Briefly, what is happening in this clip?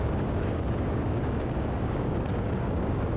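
Biplane in flight, heard from its tail: the engine and propeller running steadily under a loud, even rush of wind.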